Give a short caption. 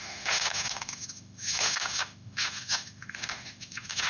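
Paper pages of a softcover booklet being turned and handled by hand, dry rustling.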